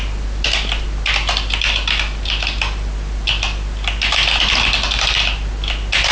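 Typing on a computer keyboard in quick runs of keystrokes, with short pauses between runs.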